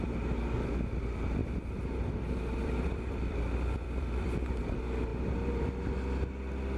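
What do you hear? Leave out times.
Triumph Explorer XCa's three-cylinder engine riding a grassy farm track.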